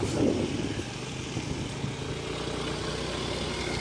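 Motorcycle engine running at a steady road speed while riding, a low hum that steadies about two seconds in.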